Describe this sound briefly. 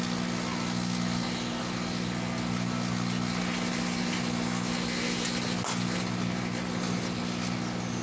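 Two microwave ovens running at once, a Proctor-Silex and a 1987 GE, with a steady low hum.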